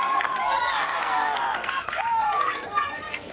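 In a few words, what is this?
softball bat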